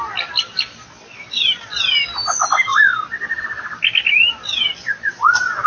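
White-rumped shama singing: a varied run of clear whistled phrases that slur up and down, with a quick trill about halfway through.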